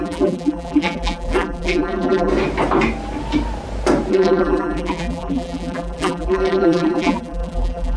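Irregular metal knocks and clanks from a steel tool worked against the spindle and bearing adjusting collar of a Standard Modern 10-inch lathe headstock: about half a dozen sharp knocks a second or two apart, with scraping and rattling between them.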